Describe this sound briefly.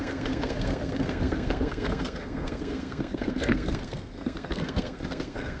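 Mountain bike riding fast down a rooty, rocky dirt trail: tyres rumbling over the ground, with frequent sharp knocks and rattles from the bike as it hits roots and rocks, and wind on the microphone.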